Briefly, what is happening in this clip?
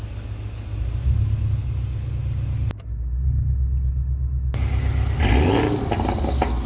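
Porsche 718 Cayman engine through a catless downpipe and custom cat-back exhaust, revved again and again while standing still. The pitch climbs and falls with each of about half a dozen blips.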